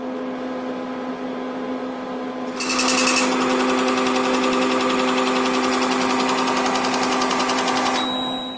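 Steady electrical hum from a Perten Falling Number instrument, joined about two seconds in by a rapid buzzing chatter lasting about five seconds, typical of its small built-in printer printing out the result. A short high beep near the end.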